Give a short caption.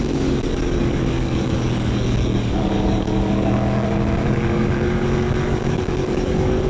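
Yamaha R1M sportbike's crossplane inline-four engine running under way.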